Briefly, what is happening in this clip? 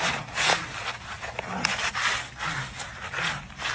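A man choking on chewing gum, making repeated rasping gasps and gagging sounds.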